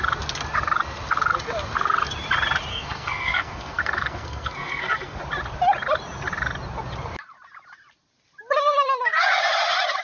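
Turkeys gobbling in repeated short bursts over a low rumble. The sound cuts off about seven seconds in, and after a brief gap more rapid, warbling gobbling starts.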